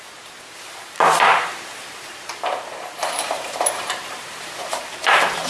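Metal clinks and rattles of zinc-plated bolts being handled and set into an outboard water pump housing. There are two loud clatters, one about a second in and one near the end, with lighter clicks between them.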